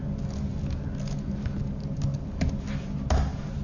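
Computer keyboard being typed on: a few scattered keystrokes entering a password, then one louder click a little over three seconds in.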